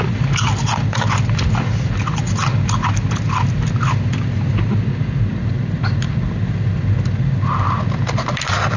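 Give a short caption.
Powdery ice being bitten and chewed.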